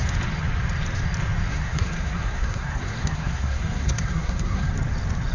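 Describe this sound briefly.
Dark doomcore track in a beatless section: a steady, dense low rumble with scattered crackles over it.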